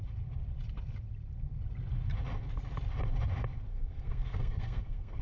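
Wind rumbling on the microphone aboard a small boat in a choppy sea, with water sloshing and a few light clicks and knocks from handling the rod and reel, most of them about halfway through.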